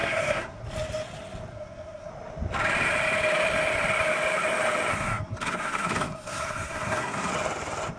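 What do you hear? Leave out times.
Wood lathe running with a steady hum while a hand-held turning tool cuts into the spinning log, giving a rough scraping hiss as shavings peel off. The cutting sound is broken by many brief gaps.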